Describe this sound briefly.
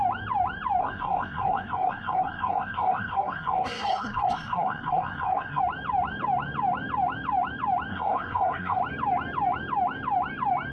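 Ambulance siren sounding a fast, evenly repeating up-and-down yelp, loud and continuous.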